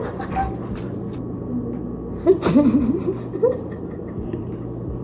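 A young woman giggling and making short laughing vocal sounds, in bursts near the start and in the middle, over a steady low hum.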